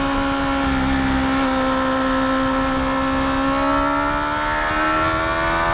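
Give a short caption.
Yamaha FZR250R's inline four-cylinder engine running steadily under way, with wind rushing past.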